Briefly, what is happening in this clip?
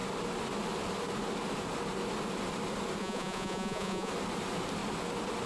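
Steady rushing noise of wind and water heard from aboard a moving boat, with a faint engine hum underneath.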